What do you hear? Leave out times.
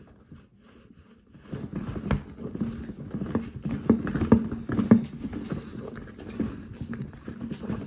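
Small electric motor of a homemade toy washing machine humming as it turns a plastic drum, with a wet towel tumbling and slapping in the water in irregular thumps.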